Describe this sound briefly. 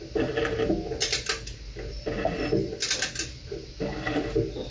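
Crankshaft of a Butler Performance 467 Pontiac engine being turned over slowly by hand, spark plugs out, with a ratcheting wrench.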